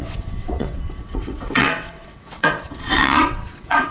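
Two steel dozer cutting-edge plates, one worn and one new, knocking and scraping against each other as they are handled and laid together: a sharp knock, a scrape lasting about a second, then another short knock.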